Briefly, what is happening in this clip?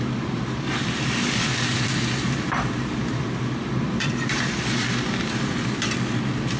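Food sizzling as it is stir-fried in a large wok.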